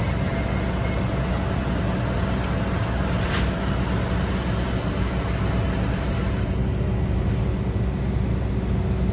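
Fire brigade aerial platform truck's engine running steadily with a deep rumble, keeping its raised boom powered, with one short click about three and a half seconds in.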